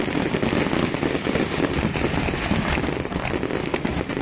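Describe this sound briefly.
Large aerial fireworks display: a dense barrage of bangs and crackling from many shells bursting at once, closely packed and without let-up.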